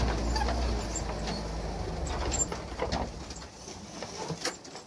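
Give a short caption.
Toyota FJ40 Land Cruiser's inline-six engine running steadily, heard from inside the cab as it crawls an off-road trail.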